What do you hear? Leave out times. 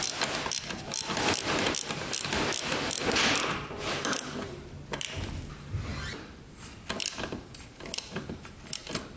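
Hand tools clicking and clinking on metal engine parts.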